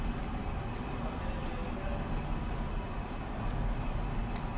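Steady low rumbling background noise with a faint click about four and a half seconds in.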